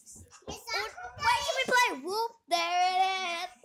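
A young child's high voice calling out in long, sliding, wordless sounds, swooping down in pitch and then holding one steady note for about a second near the end.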